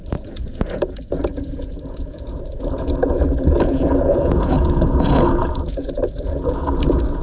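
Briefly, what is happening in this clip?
Underwater sound picked up by a camera in its housing.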